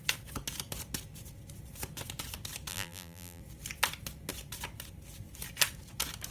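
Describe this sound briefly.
Oracle cards handled and shuffled by hand.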